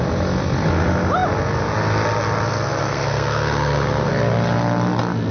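Several vintage flat-track racing motorcycles running hard on a dirt oval, their engine pitch rising through the middle as they accelerate past.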